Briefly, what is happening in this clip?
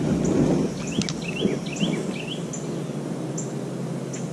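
Outdoor ambience by a pond: a steady low rush.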